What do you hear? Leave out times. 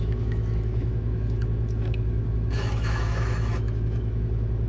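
Potter's wheel motor humming steadily.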